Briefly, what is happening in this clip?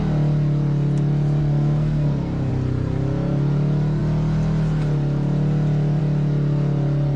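Side-by-side UTV engine running under way, its pitch rising and falling with the throttle.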